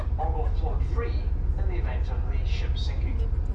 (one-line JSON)
{"title": "Oban, UK - Ferry from Oban to Craignure", "date": "2016-09-19 11:01:00", "description": "Safety announcements in English and Gaelic on the ferry from Oban to Craignure (Mull), with some background chatter. Recorded on a Sony PCM-M10.", "latitude": "56.41", "longitude": "-5.48", "altitude": "5", "timezone": "Europe/London"}